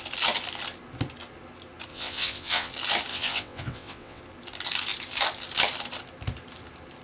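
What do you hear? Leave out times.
Foil trading-card packs being torn open and their wrappers crinkled, one pack after another.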